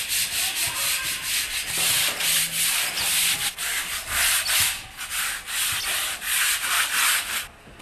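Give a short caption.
Sandpaper rubbed by hand over rusty steel channel bars in quick, repeated back-and-forth strokes, sanding off the rust before rust remover goes on again.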